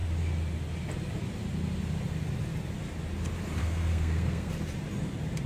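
Steady low hum of an idling engine, with a few faint metal clicks as a screwdriver tightens a worm-drive hose clamp on a rubber turbo hose.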